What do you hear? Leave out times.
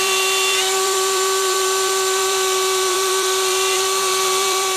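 CNC router spindle running at high speed with its bit cutting a mortise into a wooden board: a loud, steady whine over a hiss.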